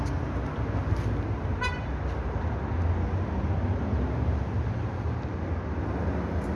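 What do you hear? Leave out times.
Steady road traffic noise with a low engine rumble.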